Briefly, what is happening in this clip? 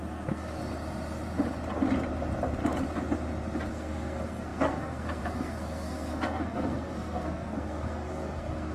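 Tata Hitachi 220 excavator's diesel engine running steadily as it digs.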